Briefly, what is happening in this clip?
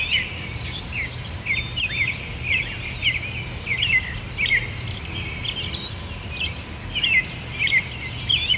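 A dense chorus of small birds chirping without pause, many quick overlapping chirps, over a steady low hum.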